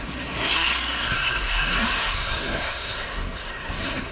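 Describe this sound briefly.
Enduro dirt bike engines revving, their pitch wavering and swelling up and down.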